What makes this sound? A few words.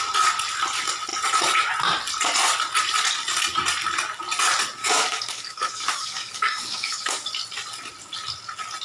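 frying egg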